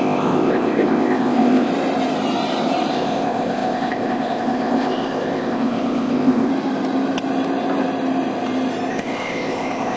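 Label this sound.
excavator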